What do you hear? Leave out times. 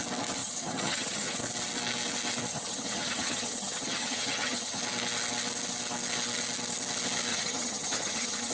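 Stick welding arc of a 6011 electrode burning steadily on a cast iron bell housing: a dense, even crackle and hiss with a faint steady hum beneath it.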